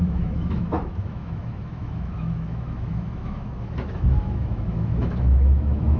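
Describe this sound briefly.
Sapporo City Tram type 240 streetcar heard from inside the car while running: a low rumble from the running gear with a few sharp clicks.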